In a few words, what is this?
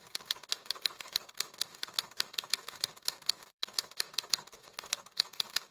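typewriter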